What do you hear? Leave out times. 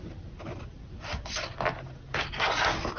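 Large glossy pages of a photo book turning and sliding under the hands, in several short bursts of paper rustle.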